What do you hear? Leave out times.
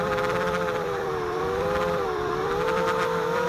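HobbyKing FPV250 quadcopter's brushless motors and propellers whining loudly in flight, heard from its onboard camera.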